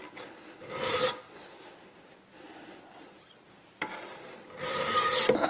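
Flat hand file rasping across the metal grip frame of a Ruger single-action revolver: two slow strokes about four seconds apart, each with a light click just before it. The filing takes the fitted backstrap and trigger guard down flush with the revolver frame.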